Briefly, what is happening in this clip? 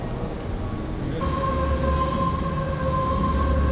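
Outdoor city traffic noise, a steady low hum of vehicles.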